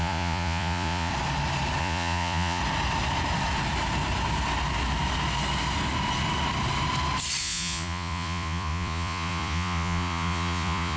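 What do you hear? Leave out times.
BNSF GE diesel freight locomotives passing close by.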